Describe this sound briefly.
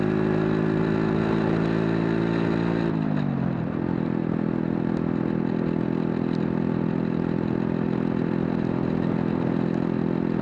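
Honda Magna 50's small four-stroke single-cylinder engine, heard from on the bike while riding.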